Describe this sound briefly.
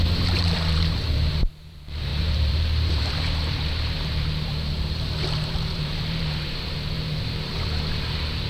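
Fire boat's engines running steadily, a low hum under an even hiss of water spray.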